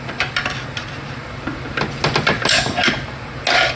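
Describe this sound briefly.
Clutch plates being pried with a pick and pulled out of a Toyota AB60E automatic transmission case: irregular metallic clinks and scrapes.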